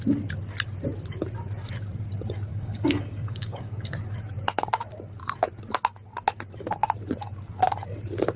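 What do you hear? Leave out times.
Pieces of baked clay pot and slate pencil being bitten and chewed close to the microphone.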